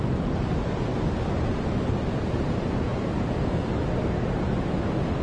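Steady, deep rushing roar of Niagara Falls, the noise of a great mass of falling water, unbroken throughout.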